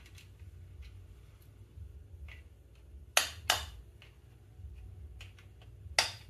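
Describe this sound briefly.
Irregular sharp metal clicks and clinks of a hand tool against the oil pump nuts and washers as they are fitted and tightened on the timing side of a 1977 Triumph Bonneville T140V engine.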